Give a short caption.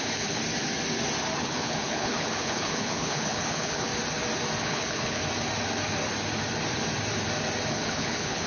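A sawmill's vertical band saw and its machinery running with a steady, bright noise and no clear pitch.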